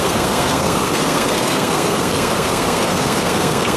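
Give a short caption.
Heavy rain falling, a steady, even hiss that does not let up.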